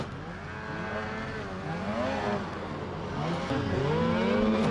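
Racing snowmobile engines revving through a corner and over a jump, the pitch climbing and dropping again and again. From about three and a half seconds in, two sleds can be heard at once.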